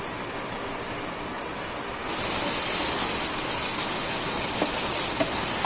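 Thick curry sauce of jackfruit seeds and taro stolons sizzling and bubbling in a nonstick frying pan as it is cooked down, stirred with a spatula. The hiss gets louder about two seconds in, and a few light spatula clicks come near the end.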